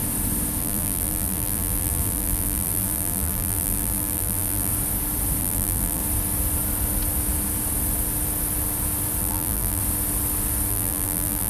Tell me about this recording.
one minute for this corner: Za tremi ribniki, tranformer